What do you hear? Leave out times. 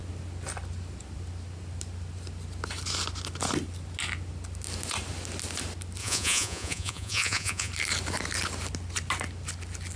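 Slime being handled and stretched by hand, with squeeze bottles and plastic containers used over it.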